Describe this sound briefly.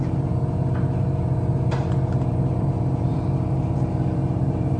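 Steady machine drone with several fixed pitches and a strong low hum, with a couple of light metallic clicks over it.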